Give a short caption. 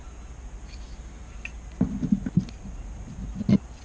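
Small pine toy parts being handled and knocked together: light wooden taps and clicks in short clusters.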